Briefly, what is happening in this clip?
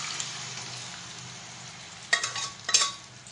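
Cooked dal poured into a hot kadhai of tomato-onion masala, sizzling and splashing.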